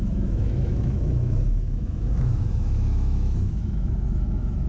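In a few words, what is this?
boat engine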